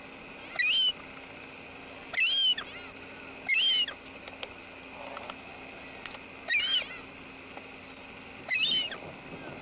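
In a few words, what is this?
bird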